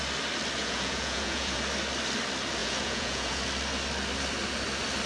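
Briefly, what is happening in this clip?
Twin-engine turboprop airliner taxiing, its engines and propellers running with a steady, loud drone.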